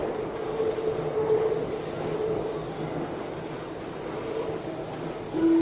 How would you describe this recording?
MRT Hua Lamphong in Bangkok, Thailand, 24, Jan, 2010